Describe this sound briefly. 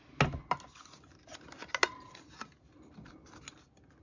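Stampin' Up plastic paper punch being loaded with a cardstock label and pressed to trim it, giving a few sharp clicks and clunks with paper and plastic handling rustles between them.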